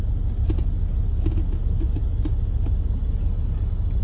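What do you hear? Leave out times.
Steady low rumble of a car idling, heard inside its cabin, with a faint steady high-pitched whine and a few faint light ticks.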